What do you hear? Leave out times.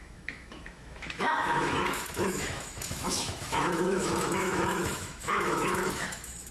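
Small long-haired dog growling and grumbling in play with a toy.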